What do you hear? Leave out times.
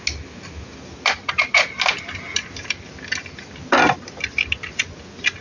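Scattered small clicks and clinks of a plastic toy train shell and tiny metal screws being handled and set down on a desktop as the toy is taken apart with a screwdriver. The clicks come irregularly.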